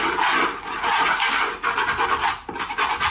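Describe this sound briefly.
Wooden spoon scraping and rubbing in quick strokes against the bottom of a large wooden salad bowl, working garlic and salt into olive oil.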